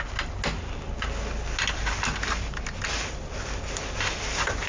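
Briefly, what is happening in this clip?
Irregular light clicks and taps, about ten, from hands handling the all-in-one PC's rear panel and port connectors.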